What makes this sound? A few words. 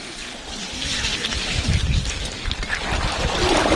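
bicycle tyres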